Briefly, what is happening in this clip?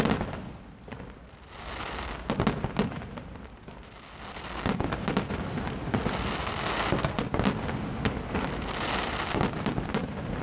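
Fireworks display: one sharp bang after another, often several in quick succession, over a continuous noisy rumble.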